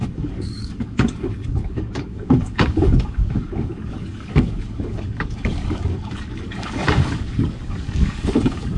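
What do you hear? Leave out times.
Wind and water noise on an open boat at sea, with scattered knocks and thumps from handling on deck as a fish is netted and brought aboard.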